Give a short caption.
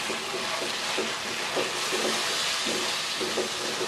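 Sliced sausages sizzling in oyster sauce and sweet soy sauce in a hot nonstick wok, stirred with a spatula that scrapes and taps the pan throughout.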